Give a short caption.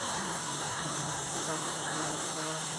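Small electric cut-off tool with a thin abrasive disc cutting shallow slots in the sheet-steel floor pan. Its whine sags in pitch as the disc bites into the metal, with a few short lulls where the blade eases off.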